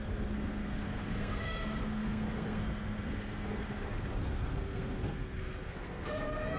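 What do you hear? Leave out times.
Fiido Q1's stock electric hub motor, driven through a step-up voltage module, whining in rising glides as the scooter speeds up.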